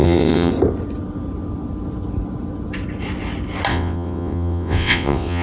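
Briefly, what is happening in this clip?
A double-walled glass coffee mug set down on a countertop.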